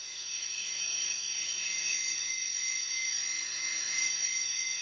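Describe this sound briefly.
Kitchen knife blade ground against the spinning platter of an opened 3.5-inch hard disk drive, a steady metallic grinding hiss over the drive's motor whine.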